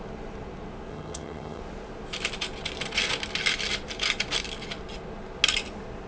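Fingers rummaging through loose diodes in a plastic parts tray, a cluster of light rattles and clicks from about two and a half to four and a half seconds in, with one sharper click near the end, over the steady hum of a space heater fan.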